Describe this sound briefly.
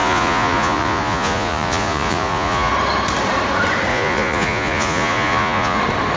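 Badminton rally in an indoor sports hall.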